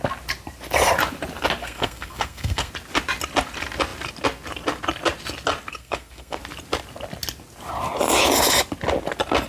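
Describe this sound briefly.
Close-miked crunchy chewing of bibimbap made with crisp aged-cucumber (nogak) salad.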